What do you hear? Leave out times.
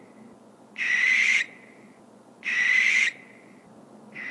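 Barn owl screeching.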